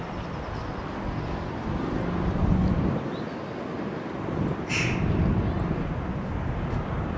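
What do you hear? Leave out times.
Wind buffeting the microphone over a steady low outdoor rumble, heard from a high exposed vantage point.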